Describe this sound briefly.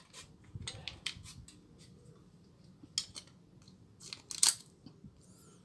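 Scissors cutting a thin copper sheet salvaged from the back of a phone LCD: irregular snips and crinkles of the foil, with a few sharper, louder clicks.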